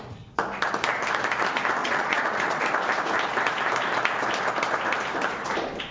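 Audience applause: many people clapping, starting abruptly about half a second in and fading out near the end.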